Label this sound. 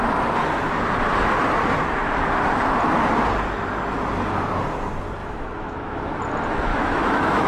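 car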